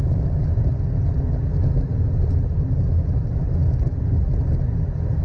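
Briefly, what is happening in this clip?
Wind buffeting the action-camera microphone and road noise from a road bike ridden at race speed, a steady low rumble throughout.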